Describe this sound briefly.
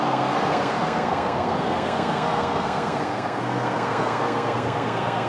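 Nathan K5LA five-chime air horn on a departing Amtrak P42 locomotive sounding in the distance.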